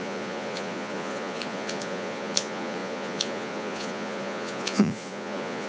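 Small metallic clicks and ticks of a screwdriver turning tight little screws out of a finned aluminium NVMe heatsink (Thermalright HR-09 2280 Pro), with a louder knock about five seconds in, over a steady hum.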